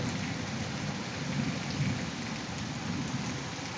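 Steady rain falling on the street and the wet balcony ledge.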